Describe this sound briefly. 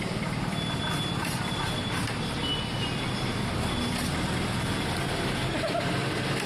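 Steady street traffic noise of engines and vehicles, with a few sharp clicks scattered through it.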